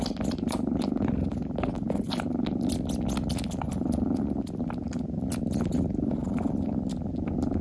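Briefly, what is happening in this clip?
Kittens purring steadily and close up, with many small wet clicks from a kitten sucking and mouthing on a person's hand.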